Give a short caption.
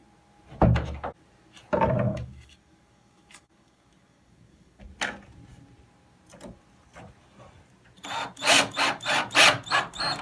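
Knocks, thumps and scraping from the wooden infrared sauna's roof and panels as they are shifted to square the roof.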